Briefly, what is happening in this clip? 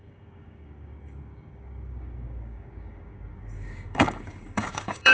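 Steel camshafts being handled and set down on a workbench: scattered metallic clinks and knocks.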